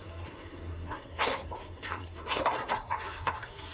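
Gear oil running out of or into a rear limited-slip differential in a steady trickle, part of repeated oil flushes meant to cure clutch-pack chatter. A low steady hum sits underneath, and a few short knocks come in the middle.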